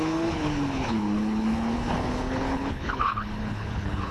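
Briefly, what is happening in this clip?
1998 BMW E36 M3's straight-six engine launching hard.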